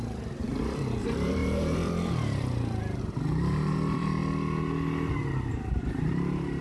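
Several small quad bike engines riding past, their pitch rising and falling several times as the riders speed up and slow down around a tight loop.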